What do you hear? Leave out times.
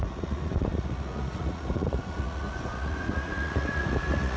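2010 Mack Metroliner tray truck running while its beavertail loading ramps are lowered, with a steady low engine rumble and a steady machine whine. Scattered clanks and knocks are heard.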